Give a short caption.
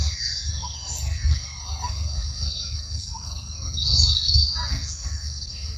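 Forest ambience: a steady high insect drone with scattered short chirps and squeaky animal calls over a low rumble.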